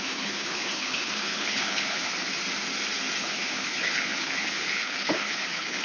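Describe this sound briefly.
King fish (neymeen) steaks frying in shallow oil in a nonstick pan: a steady sizzle, with a few sharp clicks of a steel spatula against the pan.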